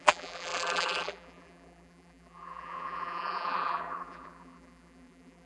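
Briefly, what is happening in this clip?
A few small clicks and rattles.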